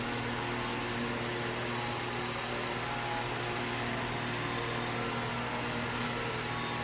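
Steady mechanical hum and hiss of a running machine, with one short knock about six and a half seconds in.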